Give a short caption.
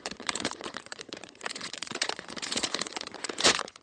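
Close crinkling and crunching: a crackly popcorn bag rustling while Holy Corn sea-salt popcorn is chewed, in dense irregular crackles.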